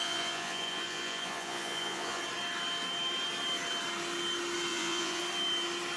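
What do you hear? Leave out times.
BLACK+DECKER Dustbuster HHVI315JO42 cordless lithium handheld vacuum running steadily, a constant motor whine over a rush of air, as it sucks popcorn, chip crumbs and dust off carpet.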